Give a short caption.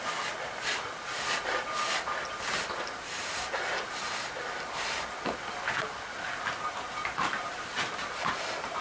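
Cat grooming itself: soft, irregular licking clicks and rubbing of fur.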